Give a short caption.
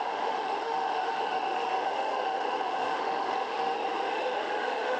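O-gauge model train running along the track, a steady whir from its motor with the rattle of wheels on rail.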